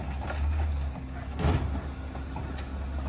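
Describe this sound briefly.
Natural-gas automated side-loader garbage truck running, its engine a steady low drone, with repeated knocks and clanks as it works the cans.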